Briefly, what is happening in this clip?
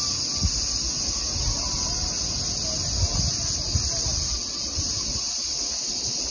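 A steady, high-pitched chorus of cicadas singing in the trees, holding unbroken throughout.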